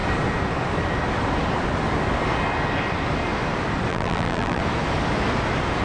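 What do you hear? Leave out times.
Gulfstream G280 business jet's twin Honeywell HTF7250G turbofans running as it rolls along the runway before takeoff: a steady jet-engine rush with a thin high whine.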